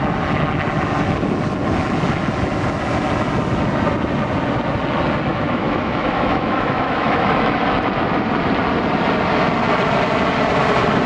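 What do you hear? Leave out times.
Royal Navy Westland Sea King rescue helicopter flying past.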